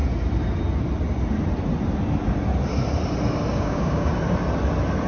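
Metro-Cammell electric multiple unit train moving along the platform, a steady rumble of wheels on track and running gear.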